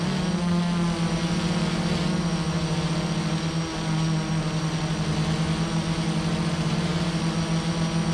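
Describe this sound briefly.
FPV quadcopter's brushless motors and propellers whining steadily in flight, heard from the camera on the quad itself.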